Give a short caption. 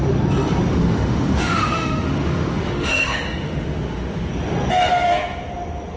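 Toronto TTC Flexity Outlook streetcar rolling slowly past along the platform: a steady low rumble, with three short squeals from its steel wheels on the rails.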